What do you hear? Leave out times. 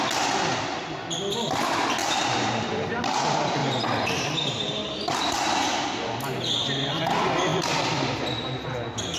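Frontenis rally.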